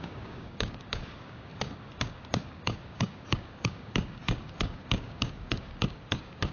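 A metal tent peg being hammered into gravelly ground: two taps about half a second in, then a steady run of sharp strikes about three a second, each with a brief metallic ring.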